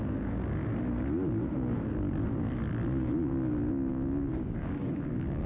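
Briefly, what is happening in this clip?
Onboard sound of a Honda CRF450 four-stroke single-cylinder motocross bike at racing speed. The engine note climbs and drops repeatedly with throttle and gear changes, over steady wind and dirt noise.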